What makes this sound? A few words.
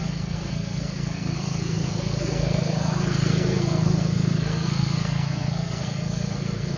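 engine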